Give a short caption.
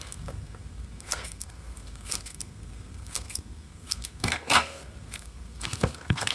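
Hands kneading and squeezing slime, making a stream of sharp, wet pops, clicks and crackles.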